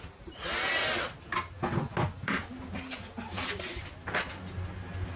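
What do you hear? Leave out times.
Knocks and clattering of tools and wooden parts being handled on a plywood tabletop.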